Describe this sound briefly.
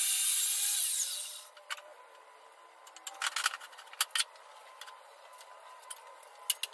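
Black walnut boards being handled and set up on a workbench and table saw: scattered wooden knocks and clatter.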